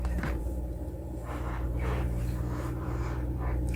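Melt-and-pour soap bar being worked free of a silicone mold: two light clicks near the start, then faint soft rubbing and scraping of the soap against the flexing silicone, over a steady low hum.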